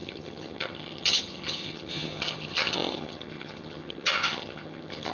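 Sharp metallic clinks and knocks, three louder ones spaced about a second and a half apart among smaller clicks, over a steady low hum.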